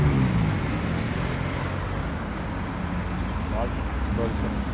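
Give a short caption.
Road traffic passing close by on a highway: vehicle engines rising and falling in pitch as they go past, several times over.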